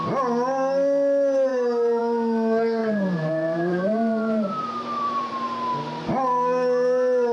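German Shepherd howling in two long, drawn-out howls, the second starting about six seconds in, with a slow rising-and-falling wail running behind them.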